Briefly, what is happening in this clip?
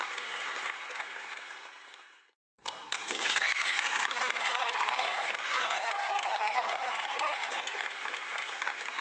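Recorded applause with crowd cheering and a few whistles, played as a looped track.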